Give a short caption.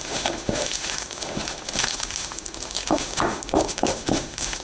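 Wooden spoon stirring a sticky flour-and-water dough in a glass bowl, with irregular clicks and knocks of the spoon against the glass and the squelch of the dough. A couple of louder knocks follow.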